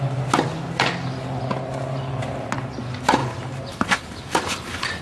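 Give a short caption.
Tennis balls struck by a racket.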